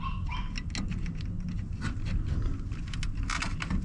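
Scattered light clicks and rustles of hands handling wiring and small parts, over a low steady hum.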